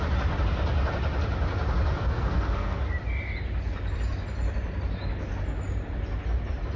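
Train running past: a low rumble that eases off about two and a half seconds in, with birds chirping over it.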